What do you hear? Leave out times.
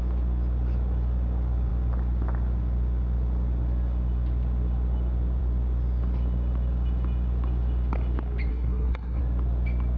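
A steady low hum with evenly spaced overtones runs throughout, unchanging in level.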